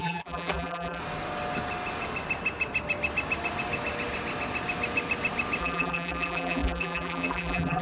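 Northern Flicker giving its long call, a rapid, even series of repeated "wick" notes, about seven a second, lasting about six seconds.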